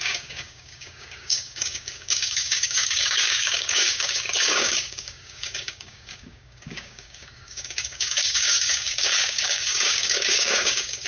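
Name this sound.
card pack wrapper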